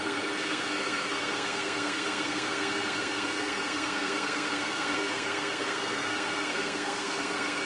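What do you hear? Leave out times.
Hot-air rework station blowing steadily with a fan hum, heating a graphics card's power-stage MOSFETs to desolder them.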